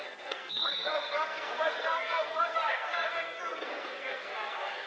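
A referee's whistle blown twice in quick succession, each a steady high blast of about half a second, starting the wrestlers from the down position; overlapping shouts from coaches and spectators follow in a large echoing hall.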